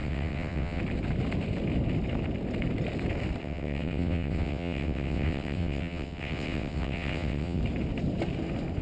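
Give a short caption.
Mountain bike running fast down a dirt singletrack.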